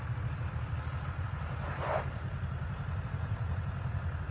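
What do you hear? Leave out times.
Off-road vehicle's engine running steadily at low speed as it crawls through a trail obstacle.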